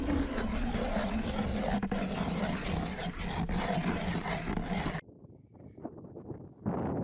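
Hand ice auger grinding through lake ice: a steady rough scraping with a low drone that sinks slightly in pitch. It cuts off abruptly about five seconds in, followed by a quieter stretch and then a crackling rustle near the end.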